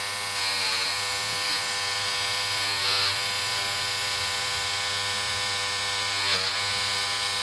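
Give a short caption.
Dragonfly X2 rotary tattoo machine running at 9 volts with a steady electric buzz, its give adjustment set at two full turns. The pitch dips briefly several times.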